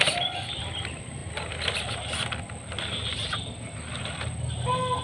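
Small electric RC pickup truck driving over dirt and leaf litter: a steady low motor hum with a thin high whine, and scattered clicks and crackles from the tyres on twigs and soil.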